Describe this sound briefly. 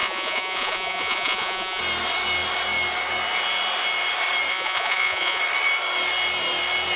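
Electric rotary buffer running steadily, a steady whine over the hiss of its curved pad rubbing compound into the van's painted body.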